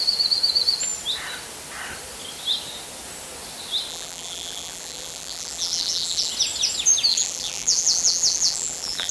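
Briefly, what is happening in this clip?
A songbird singing.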